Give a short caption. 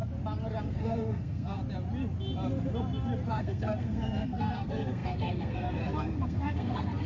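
A woman talking into microphones held up close, over a steady low rumble.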